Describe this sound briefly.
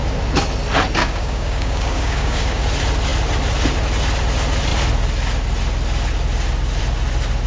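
Wind rumbling on the camera microphone.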